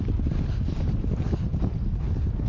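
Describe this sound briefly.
A pony galloping on turf, its hoofbeats close and rapid, under heavy wind noise rumbling on the microphone.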